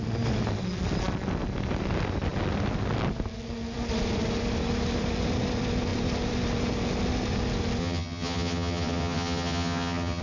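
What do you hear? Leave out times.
3DR Solo quadcopter's electric motors and propellers humming steadily in flight, with a faint high whine over a continuous rushing noise.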